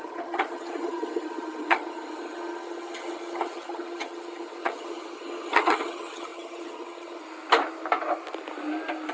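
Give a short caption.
JCB 3DX backhoe loader's diesel engine running under load with a wavering hydraulic whine as the backhoe digs and loads soil and stones. Sharp clanks and clatters of the bucket and falling stones break in several times.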